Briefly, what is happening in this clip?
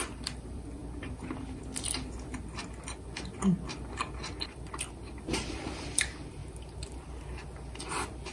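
Someone chewing and biting into a fried-chicken burger close to the microphone: irregular small crunches and mouth clicks.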